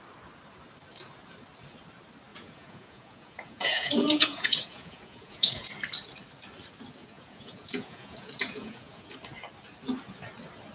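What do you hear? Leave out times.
Water from a bathroom sink tap rinsing a makeup brush.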